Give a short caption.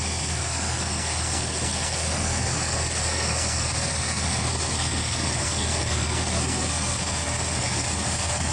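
Eicher 551 tractor's three-cylinder diesel engine running steadily under load while pulling a tillage implement through dry, dusty soil.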